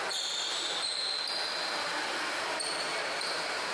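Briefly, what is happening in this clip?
Sports shoes squeaking several times in short, high-pitched chirps on a wooden badminton court, over a steady hum of hall noise.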